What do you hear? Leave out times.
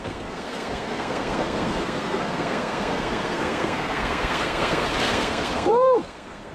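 Rushing whitewater of a flooded creek rapid around a canoe running it, with wind buffeting the action-camera microphone.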